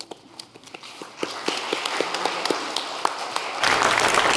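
Congregation applauding: scattered claps that thicken into applause about one and a half seconds in and grow louder near the end.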